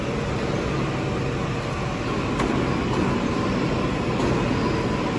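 Steady drone of machinery in an injection-molding workshop: a constant low hum with a few faint steady tones over even noise.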